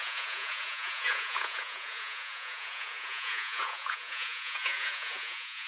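Pointed gourd (parwal) and soya chunks frying in spiced masala in a steel kadhai, a steady sizzle while a steel spatula stirs them.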